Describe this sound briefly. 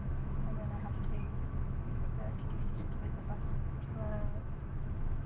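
Steady low rumble of a bus in motion, heard from inside the passenger cabin.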